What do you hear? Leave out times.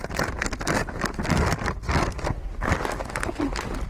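A large zip-lock plastic bag of snack chips being pulled open at its seal and handled, the plastic crinkling and crackling densely throughout.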